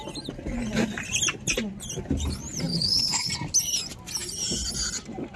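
Gray langurs squealing in high, wavering calls for several seconds as one lunges at another in a squabble.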